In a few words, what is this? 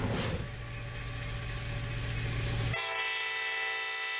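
freight train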